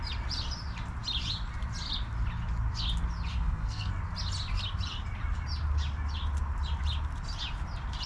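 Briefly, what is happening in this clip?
Small wild birds chirping steadily, a dense run of short high chirps that goes on throughout, over a low steady rumble.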